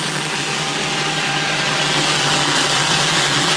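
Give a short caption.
Homemade forced-air propane burner running steadily: an electric blower pushes air through a stainless steel combustion tube, giving a loud, even hiss of air and flame over a low steady hum. The flame is burning on its own with the spark plug unplugged.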